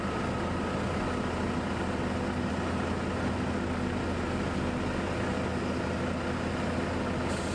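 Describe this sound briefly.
Heavy diesel machinery of an asphalt paving crew running steadily, a constant low engine drone.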